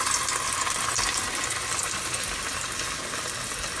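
Breaded croquette frying in a pot of hot oil: a crackling sizzle that slowly eases off.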